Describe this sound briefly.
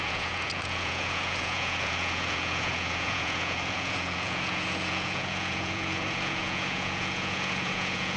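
Box truck's engine running at road speed over a steady hiss of heavy rain and wet tyres.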